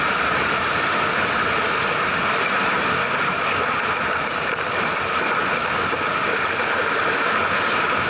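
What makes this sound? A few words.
wind noise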